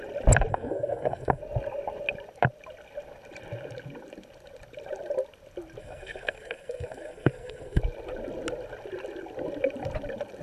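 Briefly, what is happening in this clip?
Muffled underwater sound picked up by a GoPro beneath the surface: water moving around the camera as swimmers kick.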